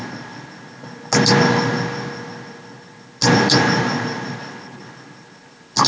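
Computer mouse clicking faintly, three quick pairs of clicks about two seconds apart, against near silence.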